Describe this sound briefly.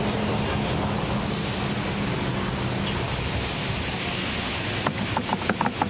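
Crepe batter sizzling on a hot round crepe griddle as it is spread thin with a wooden spreader.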